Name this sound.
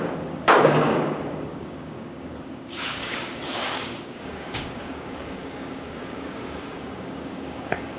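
metal knocks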